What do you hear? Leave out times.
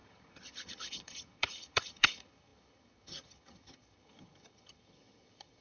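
Hands handling thin card cut-outs and a wooden stick on a tabletop: card rubbing and rustling.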